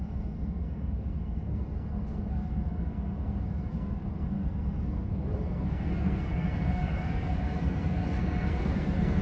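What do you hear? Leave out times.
CSX diesel freight train approaching and passing, its locomotive engine and rolling wheels growing louder over a low rumble.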